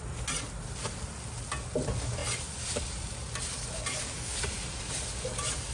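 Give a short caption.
Food sizzling on a street-stall toast griddle.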